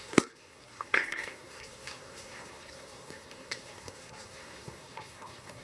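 A sharp knock under half a second in, then a ringing clink of stainless steel dog bowls and a plastic pump bottle. After that come faint light clicks as salmon oil is pumped onto dry kibble.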